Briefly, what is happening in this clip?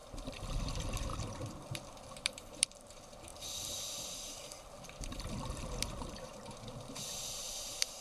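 A diver breathing through a scuba regulator underwater: a hissing inhale.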